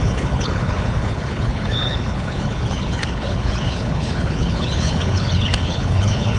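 Steady low outdoor rumble with faint, scattered bird chirps.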